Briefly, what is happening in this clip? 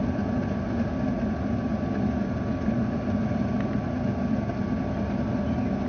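A steady, even mechanical drone, like a motor or engine running.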